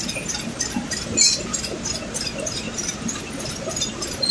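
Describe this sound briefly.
Warp knitting machines knitting shade-net fabric.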